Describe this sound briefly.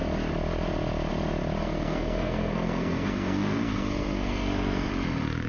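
450cc four-stroke single-cylinder dirt bike engine running continuously while being ridden.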